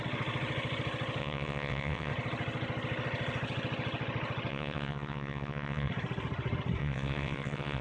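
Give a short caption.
Small engine-driven pump for a soil-injection sprayer, running steadily and feeding the treatment liquid through the hose to the injection lance.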